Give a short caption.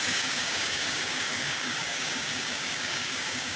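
Steady rain falling on wet ground, puddles and a flooded road.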